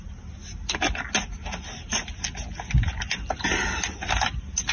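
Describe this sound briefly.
Scattered light clicks, taps and rustling of small objects being handled and moved about inside a car.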